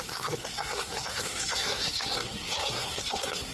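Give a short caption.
A sow and her piglets feeding on treats: pig grunts and short high squeals over constant chewing, snuffling and rooting in the dirt.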